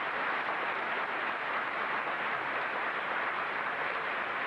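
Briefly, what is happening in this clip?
Steady, even hiss with nothing standing out from it: the noise floor of an old videotape soundtrack.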